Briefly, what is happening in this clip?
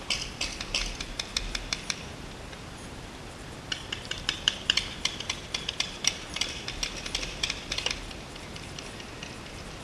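Paintball markers firing in rapid strings of pops across the field.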